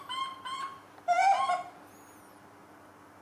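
Baby macaque giving four short high-pitched calls in quick succession, the last one the loudest.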